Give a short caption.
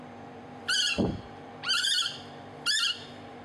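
Juvenile large hawk-cuckoo calling while held in the hand.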